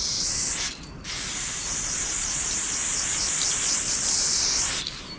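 Aerosol spray paint can spraying in two bursts: a short one ending about half a second in, then a long steady hiss of nearly four seconds that stops about four and a half seconds in.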